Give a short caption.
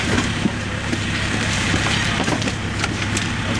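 A vehicle engine idling steadily in the background, with indistinct chatter of people nearby and scattered small knocks of handling.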